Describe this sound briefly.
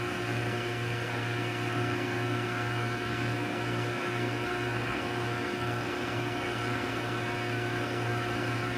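Rubber-latex centrifuge machines running steadily: an even low hum with a set of steady higher tones above it.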